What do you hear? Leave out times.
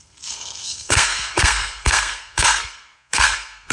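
Pistol fired in rapid strings.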